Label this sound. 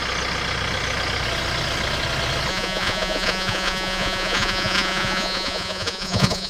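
vehicle engine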